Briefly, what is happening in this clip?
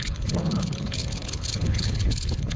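AOVO electric scooter riding on asphalt: a steady low rumble from the small tyres rolling.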